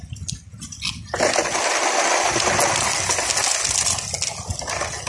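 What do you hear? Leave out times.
Gravel shovelled into a pump-fed highbanker: the shovel scraping and stones clinking, with three long stretches of rushing water as the load is washed down the sluice.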